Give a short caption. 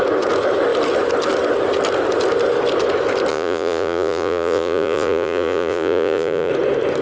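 A G-scale model freight train of open wagons rolling past close by: the steady rasping rumble of small wheels on the rails.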